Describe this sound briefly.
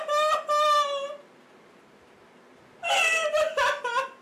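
A woman crying: high-pitched, wavering sobs in three bouts with short pauses between.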